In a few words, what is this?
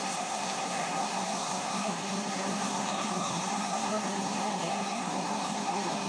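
model steam engine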